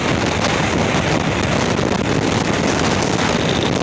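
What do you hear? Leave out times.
Steady wind rushing over the microphone of a motorcycle moving at speed, mixed with engine and road noise.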